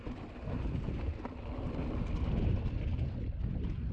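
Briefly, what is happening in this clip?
Mountain bike ridden along a dry dirt trail: wind buffeting the microphone over the tyres rolling across dry bamboo leaves, dirt and rock, with irregular knocks from the bumps.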